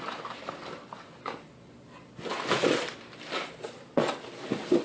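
Unboxing and handling of paper and packaging on a wooden tabletop: rustling bursts, then two sharp knocks near the end.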